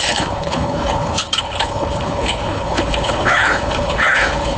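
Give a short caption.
A bird calling over and over in short runs of three or four calls, with occasional clinks and knocks of hand tools and bolts as a bell housing is bolted onto an engine block. A steady faint hum runs underneath.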